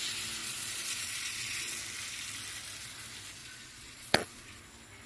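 Batter fritters deep-frying in hot oil, a steady sizzling hiss that slowly fades. One sharp knock about four seconds in is the loudest sound.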